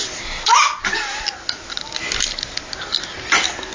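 Short non-speech vocal sounds: a loud, sharp cry about half a second in, then brief breathy noises and a few light knocks.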